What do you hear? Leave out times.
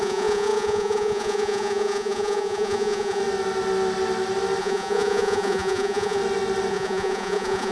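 Quadcopter's four Sunnysky 2204 2100kv brushless motors and propellers whining in flight, heard from the onboard camera: a steady tone whose pitch wavers up and down a little with throttle.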